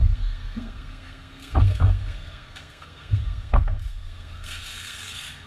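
Handling noise from an action camera: a few dull knocks and rubbing against the microphone as it is set down, over a low wind rumble. A steady hiss follows near the end.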